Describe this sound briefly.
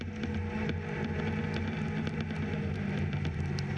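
Racing sidecar engine at high revs, heard from a camera mounted on the outfit.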